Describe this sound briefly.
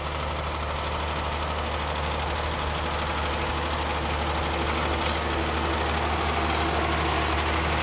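John Deere 6150R tractor's six-cylinder diesel engine running steadily under load while pulling a reversible plough through the soil, growing louder as the tractor comes closer.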